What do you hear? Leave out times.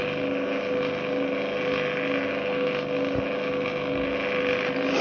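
Create RC5-1 antenna rotator's motor and gearbox running, turning the rotor counterclockwise: a steady hum.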